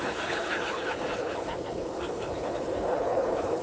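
Studio audience laughing, a steady, sustained wash of crowd laughter with no talking over it.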